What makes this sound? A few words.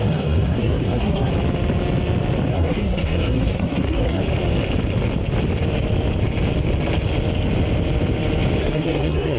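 race car engine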